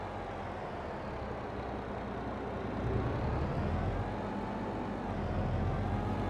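Truck engine running steadily, with a thin whine that slowly rises and falls.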